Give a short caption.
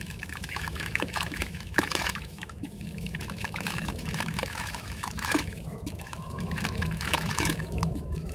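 Hands squeezing and crumbling soaked sand-cement chunks in a bucket of water: irregular squelching and sloshing, with water splashing and dribbling back into the bucket.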